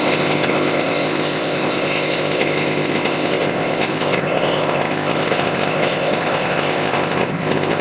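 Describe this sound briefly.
Mud-bogging buggy's engine revved hard and held at high revs while its big tyres spin in the mud, throwing up spray.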